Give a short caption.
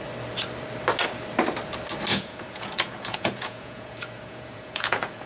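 Plastic keycaps being pulled off a CM Storm Quickfire TK's Cherry MX switches: irregular sharp clicks and clacks, sometimes in quick clusters, with a faint steady hum underneath.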